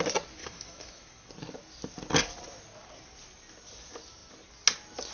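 Mondial table fan's plastic blade being handled and fitted onto the motor shaft: a few light clicks and taps, a louder knock about two and a half seconds in, and a sharp click near the end.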